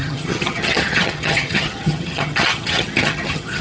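A tarot deck being shuffled by hand: a run of quick, irregular soft flicks and slaps of card against card.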